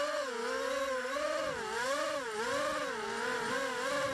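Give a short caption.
Small quadcopter drone's electric motors and propellers whining loudly, starting suddenly as it lifts off, the pitch wavering up and down with the throttle.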